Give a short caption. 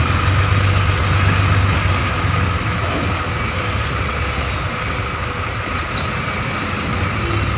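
Diesel engine of a Hino tractor-trailer truck hauling a loaded shipping container, running and working under load as it pulls forward and reverses.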